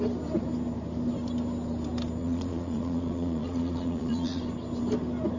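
Vehicle engine idling with a steady hum, heard from inside the cab, with a few faint clicks.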